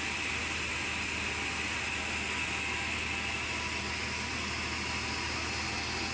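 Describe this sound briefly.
Vertical band sawmill running steadily, its blade sawing lengthwise through a large log as the log is fed past it, with a steady hiss over the machine's drone.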